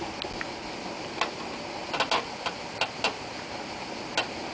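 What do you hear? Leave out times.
A paintbrush clicking and tapping against a metal watercolour paint tin while colour is mixed.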